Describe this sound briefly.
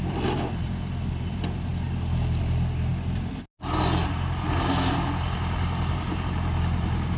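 A farm tractor's diesel engine runs steadily at low revs as it moves a trailer.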